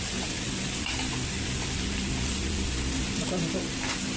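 Samgyupsal pork sizzling on a grill tray, a steady hiss, with a few sharp clicks of utensils against dishes.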